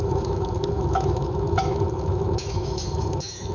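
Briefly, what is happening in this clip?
Wood and coal fire burning in the open loading chamber of an MPM DS dual-fuel boiler: a steady rumble of flames with scattered crackles and pops.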